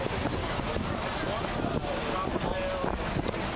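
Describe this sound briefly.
Moving school bus heard from inside: a loud, steady rush of wind through the open windows over engine and road rumble, with young voices talking over it.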